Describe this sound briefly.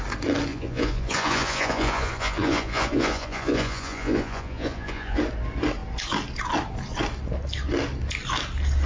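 Crushed ice being bitten and chewed: a long run of sharp, irregular crunches.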